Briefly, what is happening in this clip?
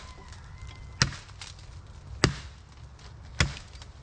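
An axe chopping into a small standing tree trunk.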